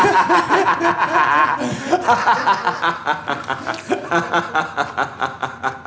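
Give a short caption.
Several people laughing at a joke, breaking into a long run of rhythmic ha-ha pulses that slowly tails off.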